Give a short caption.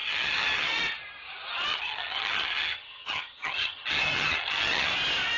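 Great green macaws (Buffon's macaws) calling loudly.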